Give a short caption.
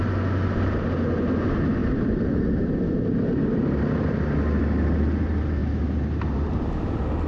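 Farm tractor engine working under load, its pitch shifting up and down, with a steady rushing noise over it as it clears drifted snow.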